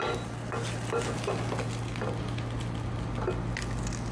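Wooden spatula stirring diced celery, onion, bacon and potato sautéing in a small metal saucepan, with a light sizzle and scattered taps and scrapes of the spatula against the pan. A louder clatter comes just at the start, and a steady low hum runs underneath.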